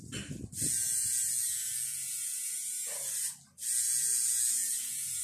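Electric tattoo machine buzzing steadily as the needle works ink into skin. It stops briefly about three and a half seconds in, then starts up again.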